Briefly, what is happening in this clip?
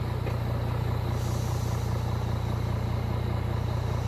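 Diesel engine of a loaded Scania semi-truck running steadily as the rig creeps through mud, with several short hisses of compressed air.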